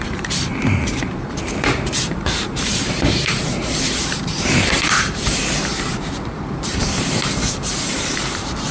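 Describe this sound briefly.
Plastic screen bezel of a laptop display lid being pressed on by hand.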